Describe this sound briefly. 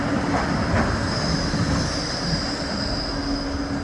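Bombardier Flexity 2 tram running past on street track.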